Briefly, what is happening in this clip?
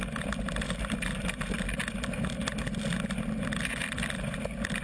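Mountain bike rolling downhill over a rough dirt and gravel track: a loud, steady rumble of tyre and frame vibration mixed with wind buffeting on the action camera's microphone.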